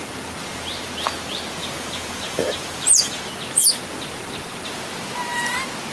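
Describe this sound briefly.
Baby long-tailed macaque giving short, clear, whistle-like coo calls.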